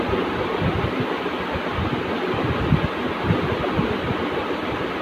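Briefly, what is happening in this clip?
Steady rushing background noise with soft, irregular low thumps and rustles as cloth and a measuring tape are handled on the floor.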